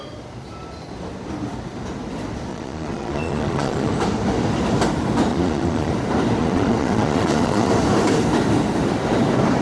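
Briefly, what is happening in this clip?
R68 subway train moving along the platform: a steady rumble of wheels with clattering over rail joints.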